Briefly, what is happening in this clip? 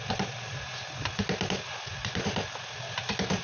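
Hammer striking a chisel cutting into a block of ebony held in a bench vise.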